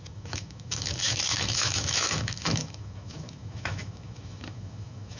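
Trading cards handled in the hands: a run of dry rustling scrapes as cards slide against one another for about two seconds, then a single soft click near the end.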